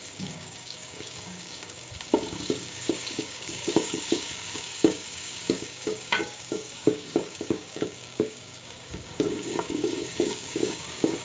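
Sliced onions sizzling in hot mustard oil in a metal pot. From about two seconds in, a wooden spatula stirs them, knocking and scraping against the pot in quick, irregular strokes.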